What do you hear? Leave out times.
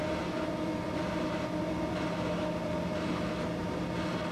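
Steady hum and buzz of an orbital TIG welding system running an automatic weld, the arc burning inside the enclosed weld head, with several steady tones over a constant noise.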